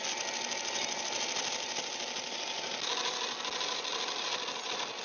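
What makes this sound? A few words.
power tool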